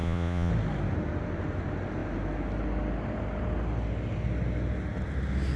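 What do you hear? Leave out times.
Car traffic passing on a city street, at a fairly even level.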